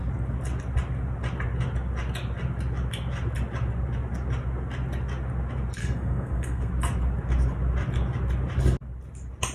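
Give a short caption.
Close-miked chewing of crunchy food (cucumber and fried spring rolls), with many small sharp clicks and crunches scattered throughout.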